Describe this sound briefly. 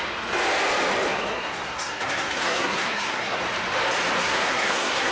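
Tridyne F-206 high-speed packaging machine running, with hard dog bone treats rattling through its feeders and chutes into cartons: a dense, continuous mechanical clatter.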